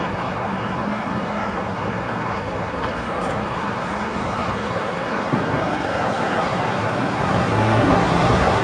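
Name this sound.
truck engine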